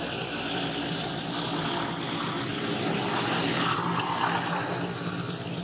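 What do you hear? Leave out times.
Steady outdoor background noise.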